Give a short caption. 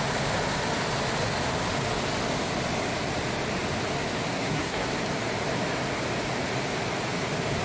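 Steady rushing of a shallow, stony river, an even hiss of flowing water without breaks.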